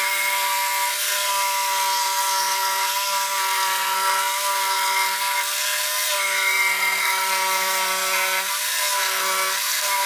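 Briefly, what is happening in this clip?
Electric saw cutting pine.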